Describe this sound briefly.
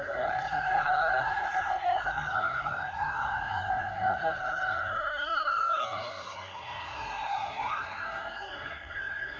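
Fire engine siren on an emergency run, winding up quickly and falling slowly in repeated wails.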